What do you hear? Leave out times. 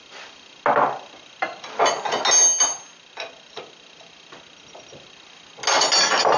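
Metal hand tools and steel rods clanking and clattering as they are picked up, handled and set down on a workbench: a string of irregular clanks and scrapes, some with a short metallic ring.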